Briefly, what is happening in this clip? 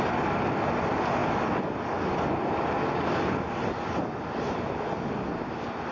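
Jet engines of a Boeing 767-300 airliner landing and rolling out on the runway.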